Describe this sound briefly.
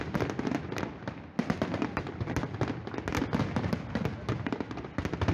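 Aerial fireworks display: a rapid string of bangs and crackling bursts.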